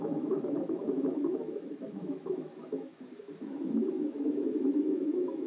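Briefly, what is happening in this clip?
Underwater bubbling and gurgling of divers' exhaled air.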